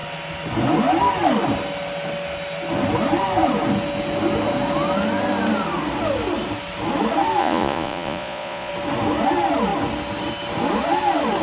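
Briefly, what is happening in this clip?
Niryo One six-axis robotic arm's stepper motors whining as the joints move, the pitch rising and falling with each speed-up and slow-down, over and over through a repeated pick-and-place cycle. A steady hum runs underneath, with a few faint ticks.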